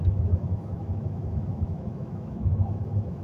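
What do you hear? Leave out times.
Steady low road and engine rumble of a car driving at highway speed, heard from inside the cabin, swelling and easing slightly as it goes.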